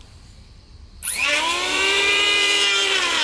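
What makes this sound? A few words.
power tool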